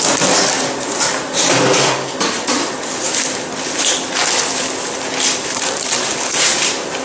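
Disposable paper surgical drapes rustling and crinkling as gloved hands unfold, lay and smooth them, in a run of short rustles with one louder, fuller rustle about two seconds in.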